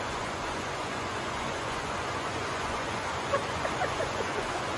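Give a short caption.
Heavy rain falling steadily, a dense even hiss.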